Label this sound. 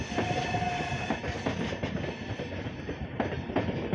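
passenger train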